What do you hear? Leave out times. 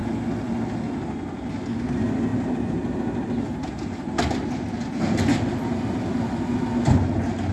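Autocar ACX Xpeditor garbage truck with an Amrep automated side loader working the street.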